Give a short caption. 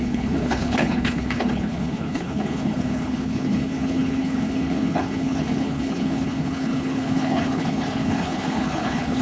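Bobcat mini excavator's diesel engine running steadily under hydraulic load as the bucket digs out soil and gravel along a concrete slab.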